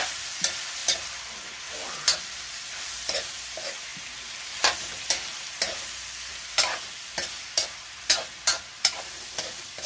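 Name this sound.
stir-frying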